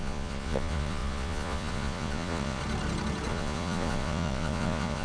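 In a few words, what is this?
vehicle engine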